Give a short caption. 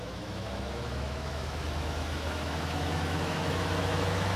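Car engine revving with the front wheel spinning free, rising steadily in loudness and pitch.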